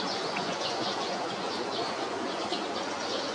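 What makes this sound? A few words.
bird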